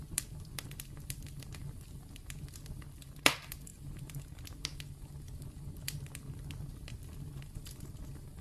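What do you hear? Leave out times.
Campfire crackling: a steady scatter of small snaps and pops over a low steady rumble.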